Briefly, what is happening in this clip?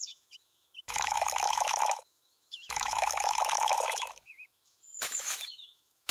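Water poured from a small cup into a miniature brick tank, splashing onto the water already in it, in about seven separate pours that each start and stop abruptly with silence between.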